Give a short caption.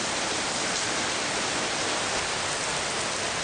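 Heavy monsoon rain pouring down, a steady, even hiss that holds at one level throughout.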